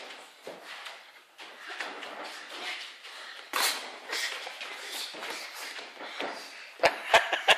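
Padded boxing gloves thudding on headguards and bodies, with shoes scuffing on the ring canvas, during children's sparring. There is a sharp knock about three and a half seconds in and a quick run of hard knocks near the end.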